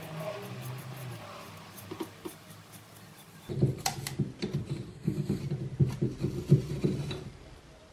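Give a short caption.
Toothbrush bristles scrubbing the jaws and slide of an old adjustable wrench, a soft scratching.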